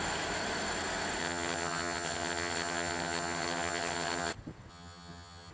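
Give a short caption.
Class 159 diesel multiple unit's Cummins diesel engines running steadily alongside the platform, with a thin, steady high-pitched whine on top.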